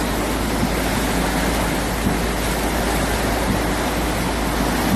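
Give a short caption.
Steady rush of a flooding, rain-swollen stream mixed with heavy rain, heard from a car window.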